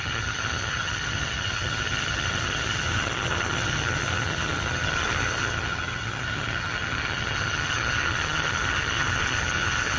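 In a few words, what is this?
sea waves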